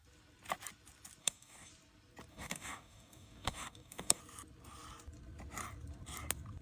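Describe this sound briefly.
Scattered sharp knocks and clicks of camp-cooking work: a knife on a wooden cutting board and metal pots and utensils being handled, at irregular intervals.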